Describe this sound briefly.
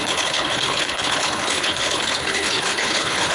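Milling machine running, a drill bit cutting into a steel belt-pulley hub, with dense metallic clicking from the cut and the chips and a steady thin high whine underneath.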